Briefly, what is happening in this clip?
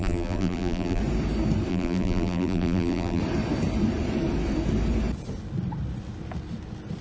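A car drives slowly through a flooded street. There is low engine and road noise from the cabin, with a few sharp knocks.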